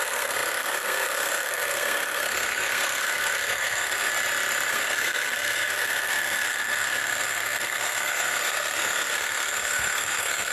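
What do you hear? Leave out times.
Titan TTB533RSP corded reciprocating saw, its broken shaft welded back together, running steadily at speed.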